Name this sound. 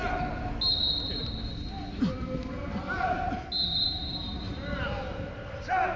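whistle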